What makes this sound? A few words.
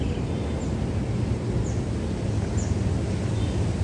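bird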